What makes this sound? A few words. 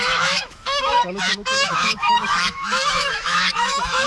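duck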